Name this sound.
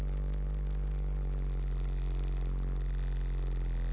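ATV engine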